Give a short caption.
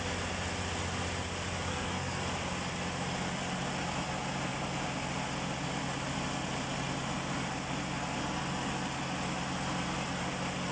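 Perkins 2200-series six-cylinder diesel generator set running steadily after a general overhaul, with a loud, even engine drone and hum.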